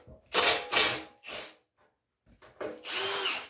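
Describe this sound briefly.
Hand-held power tool run in short trigger bursts.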